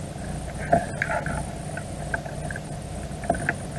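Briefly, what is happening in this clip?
Dungeness crabs' shells and claws clicking, knocking and scraping underwater against each other and the baited container, over a steady low hum.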